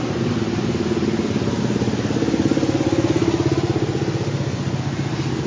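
A motor engine running steadily with a fast, even pulse. It grows a little louder about two and a half seconds in, then eases off.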